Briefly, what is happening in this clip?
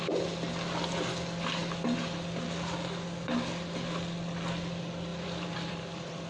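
Wooden spatula stirring chicken small intestines in a stainless steel pot, with scattered knocks and scrapes against the pot, while the food sizzles.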